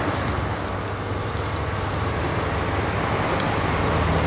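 Steady rumble of road traffic with a low engine hum, growing slightly louder near the end, with a few faint light clicks.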